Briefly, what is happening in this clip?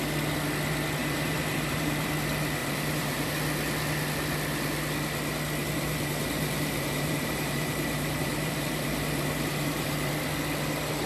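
Scania R truck's diesel engine idling steadily, heard close up from the open engine bay.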